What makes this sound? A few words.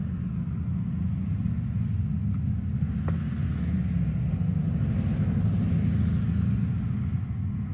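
traffic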